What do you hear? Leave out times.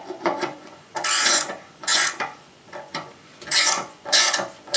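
Ratcheting combination wrench clicking in short bursts as it tightens a mower blade bolt onto the deck spindle.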